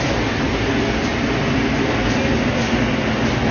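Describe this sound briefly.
Busy market crowd chatter: many voices blend into a steady background din, with a few faint ticks.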